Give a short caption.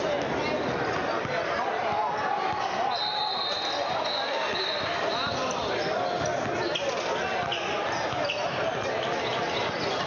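Live basketball game sound in a large gym: a ball bouncing on the hardwood floor among sharp knocks and brief high squeaks, under steady chatter of players and spectators echoing in the hall.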